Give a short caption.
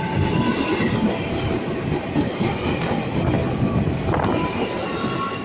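An ex-JR 205-series KRL electric commuter train pulls into the station.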